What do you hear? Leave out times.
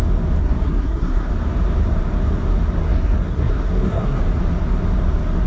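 Car driving along a road, heard from inside the cabin: a steady low rumble of engine and tyre noise.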